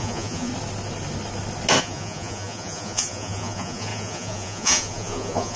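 Fenugreek seeds frying in hot oil in a stainless steel pan: a faint steady sizzle broken by four sharp pops as the browning seeds splutter.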